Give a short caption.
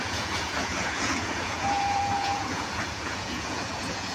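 Open-top freight wagons of a long goods train rolling past on the rails: a steady rumble and wheel noise.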